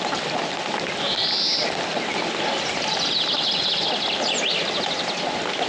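Rain falling steadily, with scattered drop ticks close by. A bird sings over it: a short buzzy note about a second in, then a run of quick high notes from about two and a half to four and a half seconds in.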